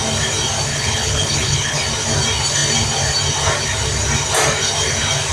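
Prototype drum coffee roaster running: the motor hums steadily while the rotating drum tumbles green, unroasted coffee beans with a rattling, ratchet-like clatter. Brief swishing sweeps stand out just after the start and again about four seconds in.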